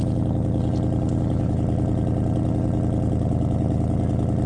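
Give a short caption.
Audi S5's 4.2-litre V8 cold start.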